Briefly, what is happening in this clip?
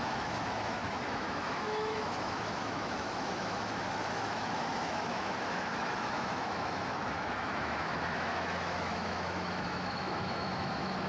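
FDNY fire engine's heavy engine running as it pulls out into city traffic.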